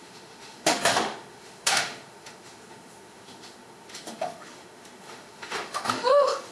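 Kitchen things knocked and set down on a countertop as a food processor is readied: a few separate knocks about a half, one and a half and four and a half seconds in, then a busier clatter near the end.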